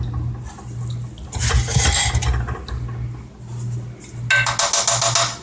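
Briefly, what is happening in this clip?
Sugar being scooped with a measuring cup and poured into a small saucepan of hot water.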